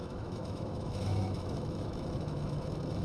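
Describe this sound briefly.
Car road noise heard from inside the cabin while driving at speed: a steady rumble and hiss of tyres and engine.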